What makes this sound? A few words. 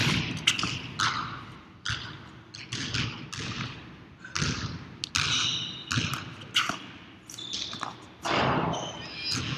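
thuds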